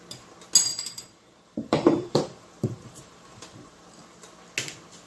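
Cookware and utensils being handled: a ringing metallic clink about half a second in, then a quick cluster of knocks around two seconds, and a few lighter taps.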